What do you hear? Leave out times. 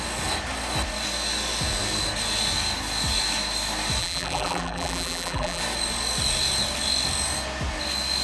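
Wood lathe spinning a small wooden disc while a hand-held turning chisel cuts into its face.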